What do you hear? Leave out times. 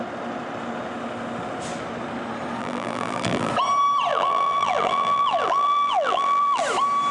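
Fire truck sirens on an emergency response.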